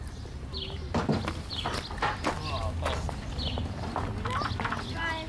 Bleialf, Deutschland - KInder spielen Minigolf / Children playing mini golf
Im Hintergarten eines Restaurants spielen Kinder Minigolf; Stimmen, Abschläge, rollende Bälle, Vögel.
In the back garden of a restaurant, children playing mini golf; Voices, tee offs, bowling balls, birds.
Bleialf, Germany, 15 July